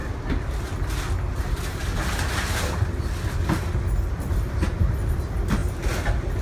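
Amtrak Coast Starlight passenger car rolling along the line, heard from inside the car: a steady low rumble, with irregular clicks and knocks on top.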